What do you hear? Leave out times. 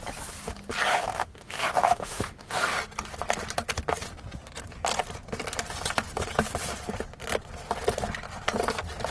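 Snap-off utility knife slicing through packing tape and cardboard on a shipping box: a run of short, irregular scraping cuts.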